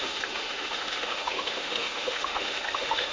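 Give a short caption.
Steady trickling, flowing water.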